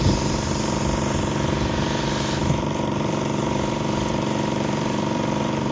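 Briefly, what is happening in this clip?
Electric pressure washer's motor and pump running with a steady hum.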